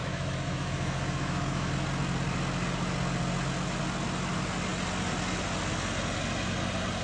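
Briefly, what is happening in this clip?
Modified John Deere 5405 tractor's turbocharged diesel engine running steadily at an even pitch.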